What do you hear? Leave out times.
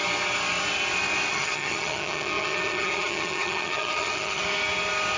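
CNC router spindle running with a steady whine as its bit cuts printed sheet stock, over the even hiss of the cut.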